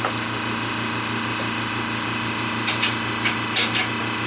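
A few short metallic clicks and clinks of hand tools at work, over a steady low hum.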